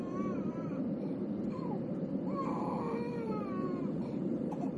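Steady roar of an Airbus A321's cabin noise from its engines and rushing air, with a young child crying over it in short, high, wavering wails, loudest about two to three seconds in.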